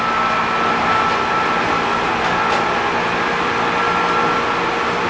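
JR East 205 series 600-subseries electric train running at steady speed, heard from inside the car: a constant rumble of wheels on rail with a steady whine, and one faint click about two and a half seconds in.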